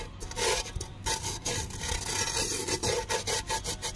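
Fingers rubbing and scraping burnt-on rice crust inside a cooking pot: a gritty scratching in quick, repeated strokes. The charred layer is loosening and coming off under bare fingers.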